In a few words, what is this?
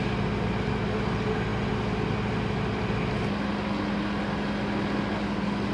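fire truck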